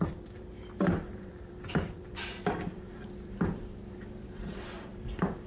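A stirring utensil knocking against a small cooking pot, about six irregular taps, while melting marshmallows and butter are stirred.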